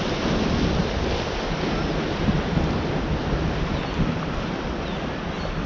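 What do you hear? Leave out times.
Wind buffeting the microphone over a steady wash of small waves breaking on the beach.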